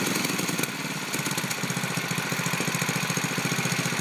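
8 HP Tecumseh single-cylinder four-stroke engine running at idle with a regular beat. It dips slightly about a second in, then settles into a steady, even rhythm.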